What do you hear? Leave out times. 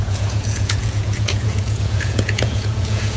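Someone chewing dried edible crickets: scattered faint crunches and clicks, over a steady low hum.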